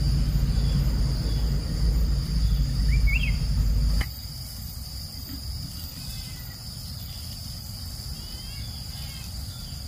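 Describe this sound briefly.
Outdoor ambience.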